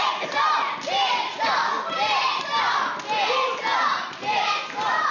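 Wrestling crowd shouting and yelling in overlapping calls, many of them high-pitched voices, swelling and falling about twice a second.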